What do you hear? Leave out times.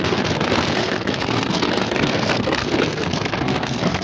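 Loud, steady wind buffeting the microphone, with a low rumble underneath.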